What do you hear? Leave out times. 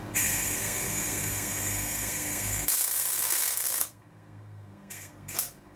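MIG welder in use: a steady machine hum with a few sharp clicks.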